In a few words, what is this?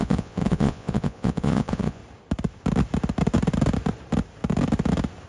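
fireworks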